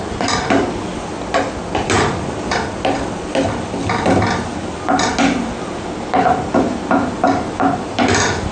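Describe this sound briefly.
Wooden spatula stirring and scraping banana flower stir-fry in a non-stick pan, a run of short scrapes and taps over a steady sizzle from the frying.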